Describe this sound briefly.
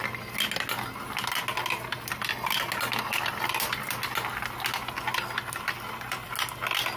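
Marbles rolling and clattering through a plastic marble run: rapid, irregular clicks and knocks as they drop through tubes, chutes and funnels. A steady low hum runs underneath.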